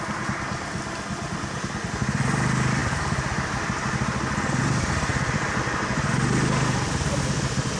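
A motor vehicle engine running at low speed, a steady pulsing rumble that gets louder about two seconds in.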